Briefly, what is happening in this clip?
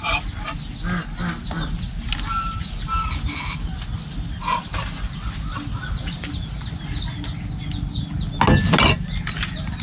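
A knife chopping on a wooden cutting board.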